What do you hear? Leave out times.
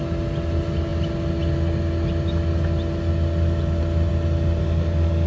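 Steady hum of the Genesis Hovabator 1588 incubator's fan, with a few faint, short, high peeps from newly hatched chicks inside.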